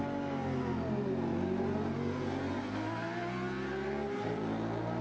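Two sport motorcycles, a Suzuki GSX-R600 inline-four and a Suzuki TL1000S V-twin, launching from a drag-strip start and accelerating hard side by side. The engine pitch dips once about one and a half seconds in, then climbs steadily.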